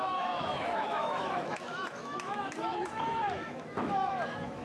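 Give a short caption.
Ringside crowd at a lucha libre show: many spectators shouting and calling out over each other without a break.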